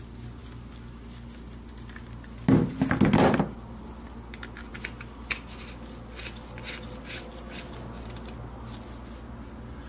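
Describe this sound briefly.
Handling noise of a coiled clear plastic hose and its plastic fittings being moved by gloved hands on a tabletop. Two short bursts of rustling and knocking come.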